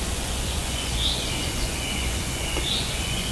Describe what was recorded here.
Vogelsang, trees now grow unhindered throughout this abandoned Soviet military base, now a nature reserve. It is a 2km walk from the station or nearest road. One is free to explore the derelict buildings, which are open to the wind and weather. It is an atmospheric place that surprises with unexpected details like colourful murals and attractive wallpapers in decaying rooms. There is a onetime theater and a sports hall with ancient heating pipes dangling down the walls. Lenin still stands carved out in stone. Forest wildlife is abundant and the springtime birds a joy to hear.